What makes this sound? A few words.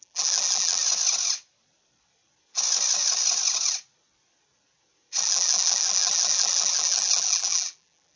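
electric pump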